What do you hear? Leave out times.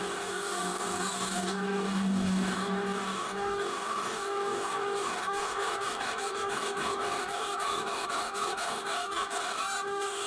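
BURT wood lathe running while a gouge cuts into a spinning wooden blank: a steady hissing, scraping cut over the motor's even whine, with rapid ticking from the tool edge on the wood.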